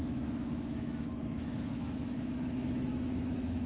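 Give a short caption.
Compressed-air paint spray gun hissing steadily as it sprays primer, over a steady low hum.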